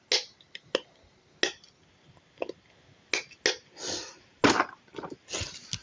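Silicone bubbles of a simple dimple fidget toy being pushed, giving several sharp pops at irregular intervals, with some handling rustle in the second half.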